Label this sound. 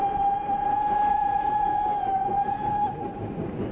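steam whistle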